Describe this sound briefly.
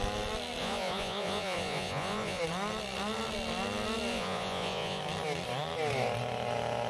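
Two two-stroke chainsaws running at high revs and cutting through a timber cant, their engine pitch sagging as the chains load up in the cut and climbing again, over and over.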